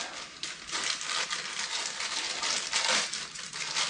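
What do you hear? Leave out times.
Clear plastic bag of aftermarket head bolts crinkling and rustling as the bolts are handled and taken out, with a few sharper clicks mixed in.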